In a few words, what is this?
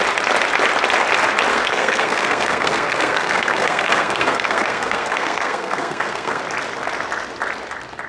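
applause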